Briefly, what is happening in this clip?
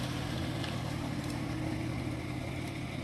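VT-180D mini tractor's diesel engine running steadily under load as it pulls a rotary tiller through flooded paddy mud.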